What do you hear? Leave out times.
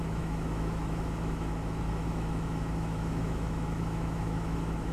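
1956 Triumph T110's 650 cc parallel-twin engine running under way, its note slowly rising as the bike picks up speed.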